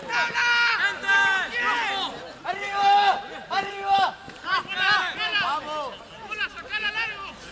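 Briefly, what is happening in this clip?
Several high-pitched voices shout and call out in quick succession during rugby play, with no clear words among them.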